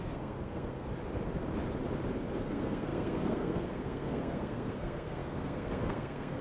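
Motorcycle cruising at about 55 mph: wind rush over the microphone with a steady engine drone underneath. The engine note rises slightly near the end as the bike picks up speed.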